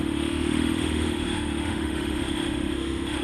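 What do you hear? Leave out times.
Polaris off-road vehicle's engine running steadily while driving over a bumpy dirt trail, with a few knocks.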